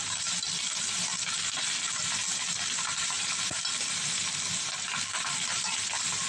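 Indian lettuce and cucumber sizzling in hot oil in a nonstick pan as they are stir-fried with a wooden spatula. Scattered light clicks from the spatula against the pan, with one sharper click about three and a half seconds in.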